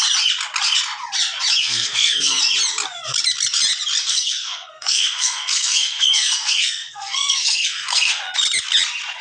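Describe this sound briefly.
Many caged parrots squawking and chattering at once, their shrill calls overlapping almost without a break.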